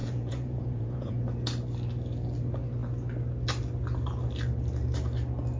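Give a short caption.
Close-up eating sounds of fried chicken eaten by hand: irregular wet mouth smacks, bites and chewing clicks.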